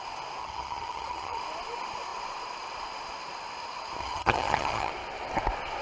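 Steady rush of flowing water, with a loud sudden thump about four seconds in and a couple of smaller thumps after it. The sound cuts off suddenly near the end.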